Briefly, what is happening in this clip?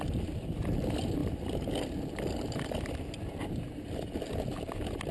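Mountain bike ridden fast over a dirt and rocky trail, heard from a helmet-mounted camera: a steady rumble of wind on the microphone and tyres on dirt, with frequent small clicks and rattles from the bike going over stones and roots.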